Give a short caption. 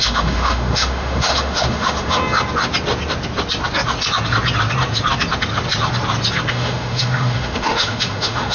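Close-miked chewing of carrot slices and broccoli florets: a dense, irregular run of short, crisp crunches and mouth clicks.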